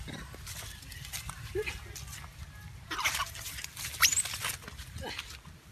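Baby long-tailed macaque squealing in a few short, high squeaks. The sharpest is a quick rising squeal about four seconds in.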